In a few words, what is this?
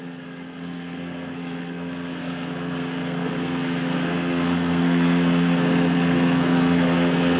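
outboard motor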